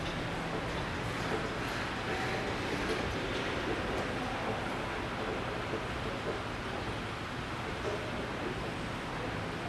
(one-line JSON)
{"title": "Calgary +15 Ernst & Young lobby", "description": "escalators and other mechanical noise", "latitude": "51.05", "longitude": "-114.07", "altitude": "1056", "timezone": "Europe/Tallinn"}